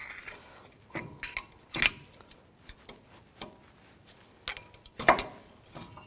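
Sharp metal clicks and clinks as a flat-blade screwdriver pries old brake pads out of a caliper bracket, a few spaced clicks and a quick run of them near the end.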